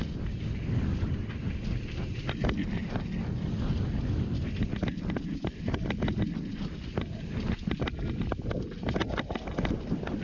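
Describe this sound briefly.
Heavy wind buffeting on the microphone of a moving trail motorcycle, with its engine running underneath.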